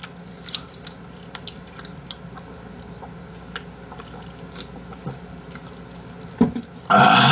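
Mukbang eating sounds: soft chewing and light clicks of chopsticks against bowls. About six and a half seconds in comes a sharp knock, then a loud, breathy vocal exclamation that falls in pitch.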